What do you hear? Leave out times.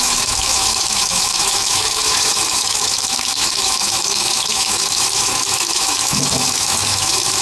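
Water running from a tap onto a small plastic paddle wheel, a steady rushing splash with a few faint steady tones underneath.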